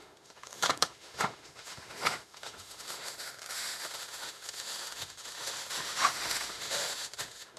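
Blue paper surgical drape crinkling as it is unwrapped and unfolded. A few sharp crackles come in the first couple of seconds, then a steadier rustle from about halfway.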